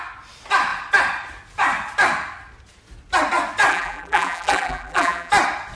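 A dog barking repeatedly, about a dozen sharp barks, each trailing off. There is a pause of about a second after the first five, then the barks come faster.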